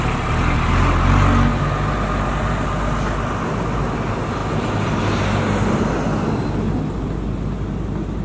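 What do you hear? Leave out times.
Diesel engines of heavy road-construction and highway traffic.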